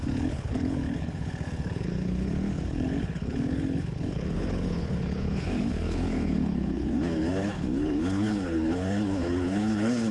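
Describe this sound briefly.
Enduro dirt bike engine running at low revs.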